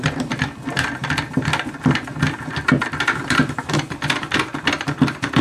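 Phillips screwdriver driving the retaining screw into the top of a chrome faucet handle: a run of small, irregular metal clicks and scrapes as the screw is turned down tight.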